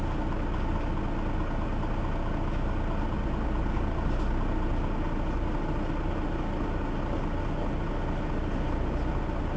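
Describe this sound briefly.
Mercedes-Benz Citaro city bus's rear-mounted engine idling steadily at a stop.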